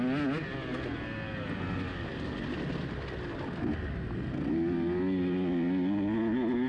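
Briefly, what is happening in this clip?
Two-stroke KTM 150 SX motocross bike engine at full race load, its pitch climbing and dropping again and again as the throttle is opened and closed.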